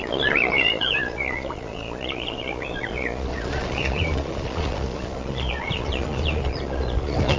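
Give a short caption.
Many birds chirping and twittering together in a dense, continuous chorus, over a steady low hum.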